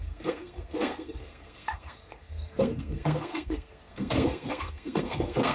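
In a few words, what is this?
bag rustling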